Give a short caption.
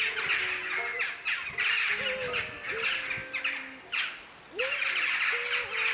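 A large flock of small crows calling together, a dense, continuous chatter of many overlapping harsh calls.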